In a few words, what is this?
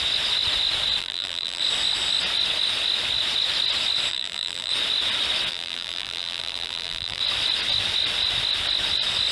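insect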